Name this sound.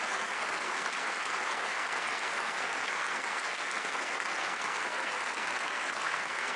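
applause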